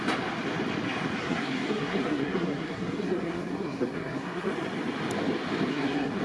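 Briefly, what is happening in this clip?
Heavy snow-clearing machinery running: a steady, even engine and machine noise with no breaks.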